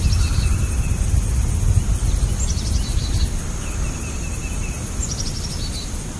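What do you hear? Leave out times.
Outdoor ambience of a steady, high-pitched insect drone.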